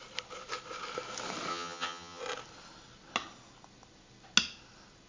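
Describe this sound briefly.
Cutlery clinking and scraping against a dish.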